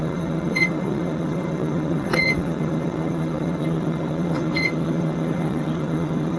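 Lowrance Hook2 fish finder's keypad beeping: three short, high beeps about two seconds apart as its buttons are pressed, the middle one with a button click, over a faint steady low hum.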